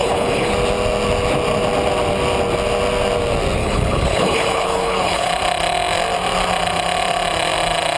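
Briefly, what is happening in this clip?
Tricopter's electric motors and propellers running in flight, close to the microphone: a steady whine made of several tones whose pitches shift up and down as the throttle changes.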